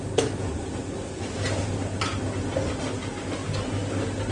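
Water heating in a steel wok on the burner, coming up toward the boil: a steady rushing with a low hum, and a few light ticks and pops.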